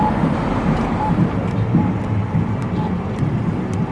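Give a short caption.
Street traffic: cars and a transit bus driving past with engine hum and tyre noise.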